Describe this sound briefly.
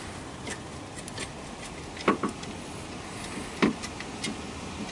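Car jack being cranked down by hand: scattered metallic clicks and knocks from the jack handle over a steady background noise.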